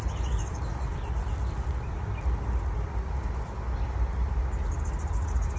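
A steady low rumble, with faint high-pitched insect chirping coming and going above it.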